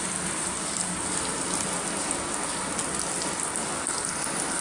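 Crushed garlic frying in hot coconut oil over a heated tempering stone in a metal ladle on a gas flame: a steady sizzling hiss with many small crackles and pops.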